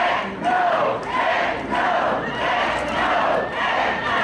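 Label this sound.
crowd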